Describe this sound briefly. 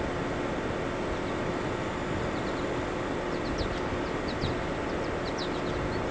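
Steady running noise of a car, heard from beside its window, with faint short high chirps scattered through.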